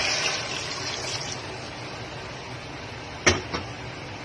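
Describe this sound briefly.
Water poured from a bowl into a hot pan of browned chicken, gushing and hissing.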